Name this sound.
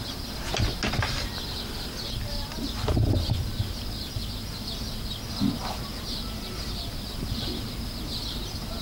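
ambience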